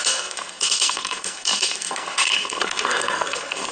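Handling noise: irregular quick clicks, taps and light rustles of things being moved about close to the microphone.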